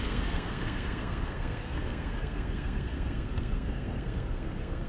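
Steady city street ambience: a low traffic rumble with an even hiss over it and no distinct events.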